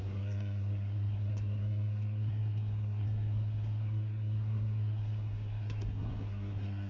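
John Deere 8100 tractor's six-cylinder diesel engine running under steady load as it pulls a disc harrow through wet soil, heard from inside the cab as an even low drone. A few faint ticks sound over it.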